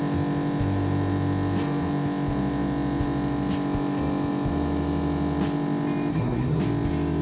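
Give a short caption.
Espresso machine pump humming steadily while a shot is pulled.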